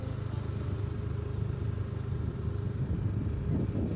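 A steady low engine hum. About three quarters of the way through, a rougher low rumble joins it, like wind on the microphone.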